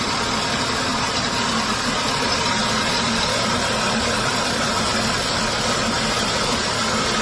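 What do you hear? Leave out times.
Mercury outboard motor idling steadily with its lower unit in a drum of water, its exhaust churning the water. It is on a test run after its cooling water pump impeller was replaced, with the cooling-water stream spurting out.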